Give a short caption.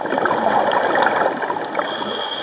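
Scuba diver breathing through a regulator underwater. Each breath is a short, high hiss on the inhale.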